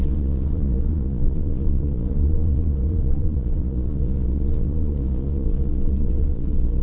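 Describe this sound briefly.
Cabin noise of an Airbus A330-900neo rolling along the runway just after touchdown, spoilers up: a loud, steady rumble from the wheels and airframe.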